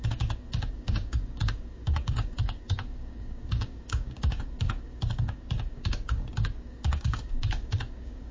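Typing on a computer keyboard, entering a password and then retyping it to confirm: quick, irregular keystrokes with a short pause about three seconds in.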